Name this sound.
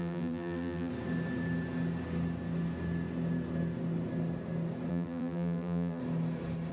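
diesel train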